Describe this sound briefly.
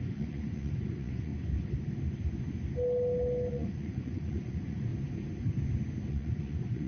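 Steady low rumble of a jet airliner cabin in flight, from the engines and airflow.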